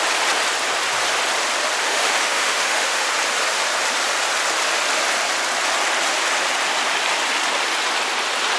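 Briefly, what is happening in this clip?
Canal water rushing steadily through a sluice gate, an even roar of falling water.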